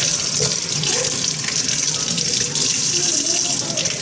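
Kitchen tap running steadily into a sink, water splashing and hissing.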